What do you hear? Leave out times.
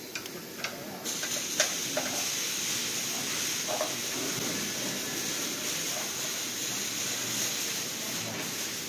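Steady hiss with scattered small metal clicks and taps as an Allen key works a screw on a bracket of the CNC machine's steel frame.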